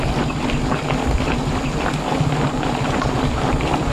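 Mountain bike rolling over a rough trail: a steady rumble with many irregular clicks and rattles from the bike, and wind rumbling on the microphone.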